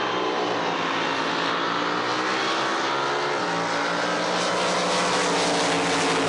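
Racing drag boat engine running steadily at low speed, well short of a full-throttle pass. Its pitch drifts down, shifts about halfway through, then climbs slowly.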